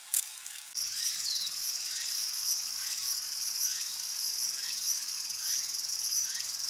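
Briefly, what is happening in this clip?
Steady high-pitched drone of insects.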